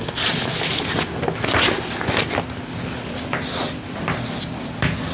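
Chalk writing on a chalkboard: faint, short scratchy strokes and taps as a number and the line of a triangle are drawn.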